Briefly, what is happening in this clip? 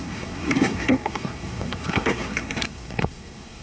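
Hard plastic wheels of a child's Hot Wheels big-wheel tricycle rattling and clattering over brick paving in irregular knocks.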